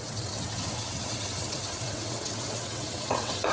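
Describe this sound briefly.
Sliced onions sizzling in hot oil in a metal karahi with frying bitter gourd and tomato, a steady hiss.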